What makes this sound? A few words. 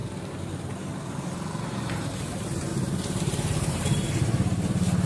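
rooster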